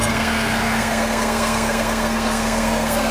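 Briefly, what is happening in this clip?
Jeep Wrangler engine running steadily at low revs while the vehicle crawls slowly over rocks.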